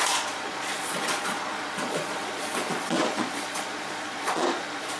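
A cardboard camera box being handled and opened by hand: soft scuffs of cardboard with a few sharp taps and knocks, the loudest near three and four seconds in.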